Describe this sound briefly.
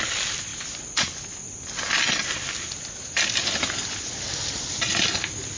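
Hoe blade striking and scraping into dry red soil, stroke after stroke at uneven intervals, with loose earth crumbling.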